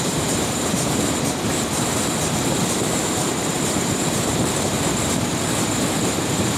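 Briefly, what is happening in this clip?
A car driving at road speed: steady tyre, road and engine noise.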